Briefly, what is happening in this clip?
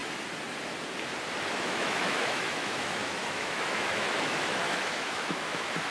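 Sea waves washing onto the shore.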